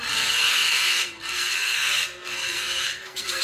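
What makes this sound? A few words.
parrot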